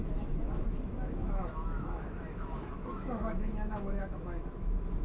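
R188 subway car running between stations, a steady deep rumble with a thin steady whine above it. Indistinct voices of people talking rise over it in the middle.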